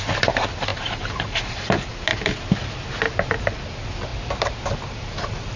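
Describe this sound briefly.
Scattered light clicks and knocks as a plastic oil funnel is lifted out of the engine's oil filler neck and a screw-on oil filler cap is handled and fitted.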